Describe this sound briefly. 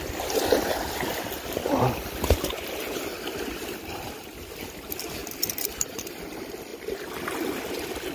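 Steady rush of flowing water at the shore.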